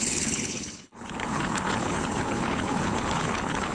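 Motorcycle engine running near the microphone. About half a second in, the sound breaks off abruptly. It is followed by the steady rush of wind on the microphone of a motorcycle riding at speed, with the engine running underneath.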